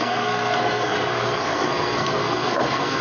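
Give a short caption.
Model trams running on the layout's track: a steady rolling rumble of wheels and small electric motors.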